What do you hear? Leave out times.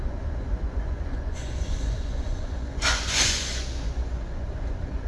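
BNSF diesel-electric locomotive's engine running with a steady low rumble.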